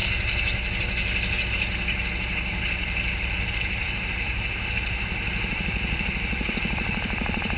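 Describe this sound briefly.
Whirlpool WTW4900BW top-load impeller washer in its high-speed spin and drain cycle, heard from inside the drum: a steady, loud mechanical rumble and whir of the spinning basket.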